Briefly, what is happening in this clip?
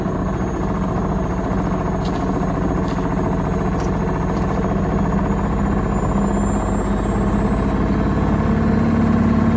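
Gorenje UseLogic front-loading washing machine on its spin cycle.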